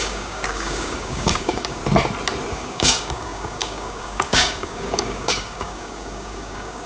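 A scattered series of light, sharp clicks and taps, about a dozen over four seconds. The loudest comes about three seconds in and another about a second and a half later.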